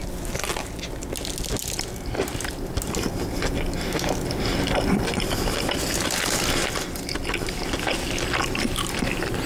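A person biting into a Chicago-style hot dog on a poppy seed bun and chewing it, with irregular small crunches and clicks throughout.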